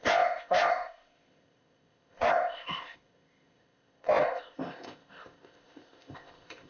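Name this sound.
dog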